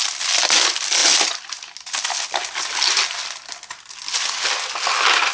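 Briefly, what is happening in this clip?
Hands opening a plastic bubble mailer.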